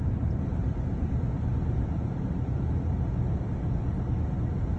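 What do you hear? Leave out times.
Steady road and engine rumble inside a moving vehicle's cab.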